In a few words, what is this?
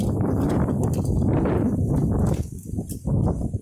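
wind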